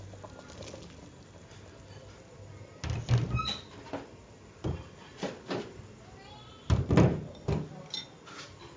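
Kitchenware handled on a steel counter: a plastic colander and small bowls being set down, heard as a handful of separate knocks and clatters. The loudest come about two and a half seconds in and about six and a half seconds in.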